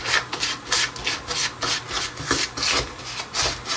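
Fingers rubbing and working a dry, crumbly sugar cookie mix in a small plastic bowl: a soft gritty scratching in short strokes, about three a second. The mix is still too dry to come together as dough.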